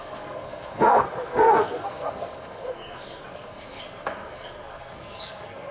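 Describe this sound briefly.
Basset hound barking in short bays with a wavering pitch.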